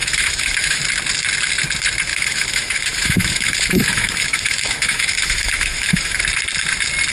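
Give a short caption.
Underwater ambience picked up by a diver's camera: a steady crackling hiss with scattered sharp clicks.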